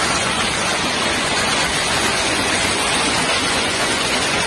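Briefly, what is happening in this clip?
Heavy hail falling with rain.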